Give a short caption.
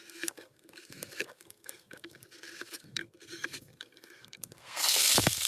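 Cooking over a wood-fired barrel stove: many short, sharp knife strokes on a wooden cutting board, and bursts of loud sizzling as food goes into the hot wok.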